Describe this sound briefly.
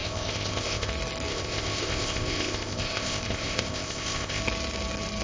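Stick welding with a 4 mm E6013 electrode at about 210 amps on a WeWeld ARC 220 inverter welder: the arc keeps up a steady crackling sizzle.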